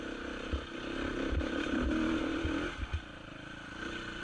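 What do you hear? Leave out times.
Beta 350 enduro motorcycle's four-stroke single-cylinder engine being ridden over a rough trail.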